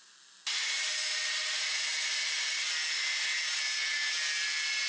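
Angle grinder running against steel, a steady, even noise with a faint constant whine that starts abruptly about half a second in.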